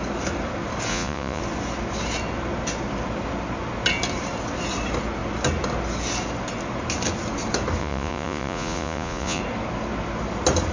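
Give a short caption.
Scattered light metallic clinks and taps of kitchenware, a few with a short ring, over a steady low hum.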